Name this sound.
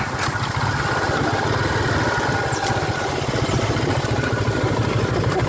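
motorcycle engine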